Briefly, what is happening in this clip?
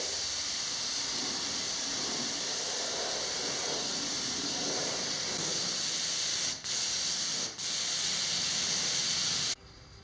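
Compressed-air spray gun hissing steadily as grey primer is sprayed onto the underside of the car body.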